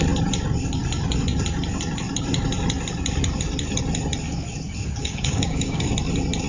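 Suzuki Carry 1.0's four-cylinder engine idling, with a fast, even ticking over the running. A spark plug lead is pulled off the distributor cap to check whether that cylinder's plug is firing.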